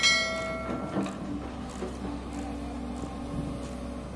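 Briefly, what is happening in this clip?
Komatsu PC130 hydraulic excavator's diesel engine running steadily as the boom and bucket move.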